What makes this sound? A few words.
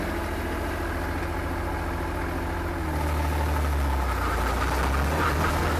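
tractor engine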